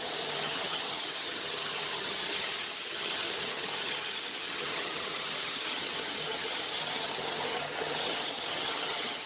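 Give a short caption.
Gravity-feed spray gun hissing steadily as it sprays a jet black base coat onto a fiberglass door panel, the hiss swelling and easing slightly from pass to pass.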